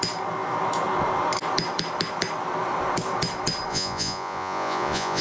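Hand hammer forging red-hot leaf-spring steel on an anvil: runs of quick blows, about five a second with short pauses between runs, each with a bright ring from the anvil. A steady rushing noise from the running forge sits underneath.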